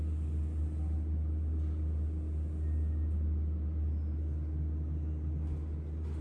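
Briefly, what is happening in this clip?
Montgomery traction elevator car travelling between floors, heard from inside the cab: a steady low rumble.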